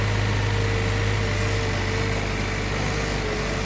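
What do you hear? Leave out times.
Kramer Allrad 1245 compact telehandler's diesel engine running and revving up and down as the hydraulic boom lifts and tips a loaded bucket.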